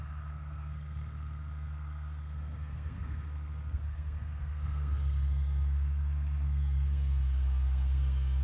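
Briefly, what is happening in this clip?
Komatsu PC200 hydraulic excavator's diesel engine running with a steady low drone as the machine swings.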